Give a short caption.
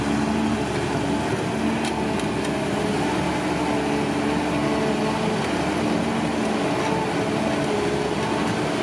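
Caterpillar 320D2 hydraulic excavator's diesel engine running steadily while working, its note fading and returning at intervals, with a few light knocks.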